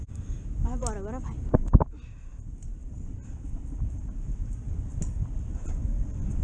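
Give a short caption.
Bicycle rolling fast along a street: a steady low rumble of wind on the microphone and tyres, with scattered light knocks from the bike.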